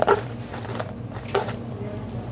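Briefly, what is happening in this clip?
Steady low hum of a restaurant dining room, broken by a handful of sharp clacks.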